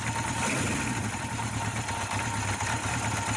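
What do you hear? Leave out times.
Honda CB750's air-cooled inline-four idling, heard close at the exhaust pipes.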